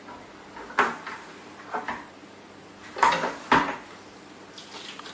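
Four light knocks and clatters of plastic homebrew gear being handled: a siphon tube being fitted to the fermenting bin and lowered into a plastic bucket, ready to rack the beer.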